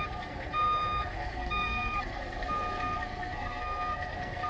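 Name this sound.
backup alarm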